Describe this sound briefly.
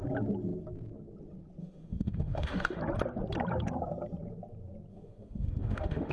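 Scuba regulator breathing underwater.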